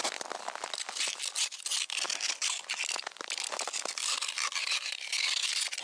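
A steel knife blade chipping and scraping at the ice around the rim of an ice-fishing hole: a quick, irregular run of sharp, crunching strokes.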